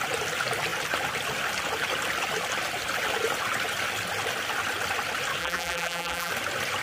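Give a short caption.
Steady, even rush of flowing stream water.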